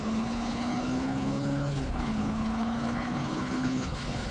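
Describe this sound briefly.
Inside the cabin of a 1600 Mk2 Ford Escort rally car, its four-cylinder engine is revving up through the gears at full speed.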